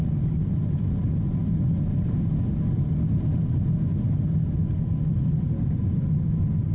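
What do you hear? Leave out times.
Steady low rumble in the cabin of a Boeing 777-200ER as it rolls out along the runway after touchdown: engine and wheel noise while the airliner slows, with a faint steady high whine.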